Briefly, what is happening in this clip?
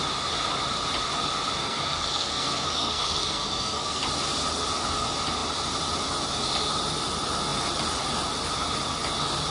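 Large belt-driven band sawmill running with its blade cutting through a mahogany log: a steady hiss with a constant whine, unchanging throughout.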